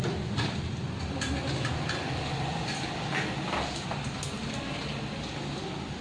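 A steady low rumble throughout, with scattered short clicks and knocks from a stainless steel dish, a pedal bin and a door handle being handled.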